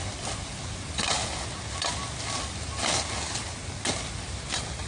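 A knife blade chopping into a thin wooden branch: five sharp strikes about a second apart.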